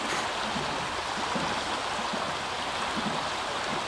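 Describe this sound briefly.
Steady rushing of creek water flowing.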